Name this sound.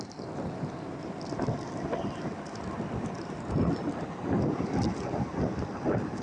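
wind noise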